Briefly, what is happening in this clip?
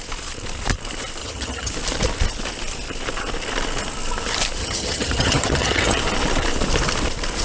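Electric mountain bike riding fast down a dirt singletrack: a steady rush of wind on the microphone and tyre noise, with sharp clatters and knocks as the bike goes over bumps.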